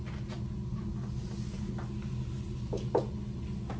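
A picture card is handled and changed in a wooden kamishibaï theater frame, giving a few light knocks and scrapes, the loudest about three seconds in. A steady low hum runs underneath.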